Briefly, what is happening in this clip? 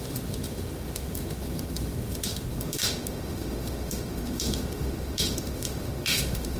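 Wood fire crackling in a fireplace, with scattered sharp pops over a steady low background noise.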